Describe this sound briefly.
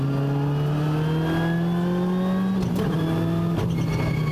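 Ford Fiesta R5+ rally car's turbocharged 1.6-litre four-cylinder engine at full effort, heard from inside the cabin. The engine note climbs and drops back sharply several times as the car accelerates up through the gears, over a steady loud drone, with scattered sharp clicks.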